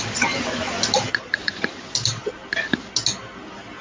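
A faint run of small, scattered clicks, several a second, that stops a little past three seconds in.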